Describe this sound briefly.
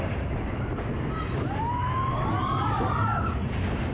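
Big Thunder Mountain Railroad mine-train roller coaster cars running over the track with a loud, steady rumble.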